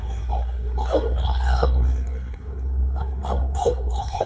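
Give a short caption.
Puppy whining at a closed door.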